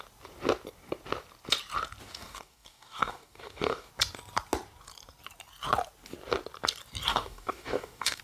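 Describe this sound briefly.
Close-miked biting and chewing of a hard, brittle food, with many sharp crunches in quick succession.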